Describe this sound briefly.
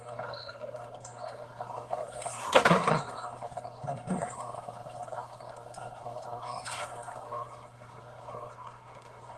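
Rain falling and water running and dripping on a wet concrete yard.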